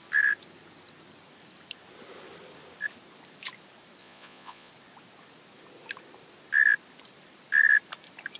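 Steady high-pitched chorus of late-summer insects such as crickets, broken by four short calls at one pitch, two near the start and two about six and a half and seven and a half seconds in, plus a few faint clicks.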